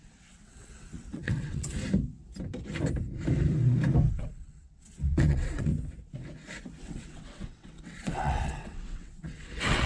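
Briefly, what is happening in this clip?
Hands working an accelerator cable in a stripped truck-cab footwell: irregular rubbing and scraping of the cable and metal, with scattered knocks and clatters against the floor pan.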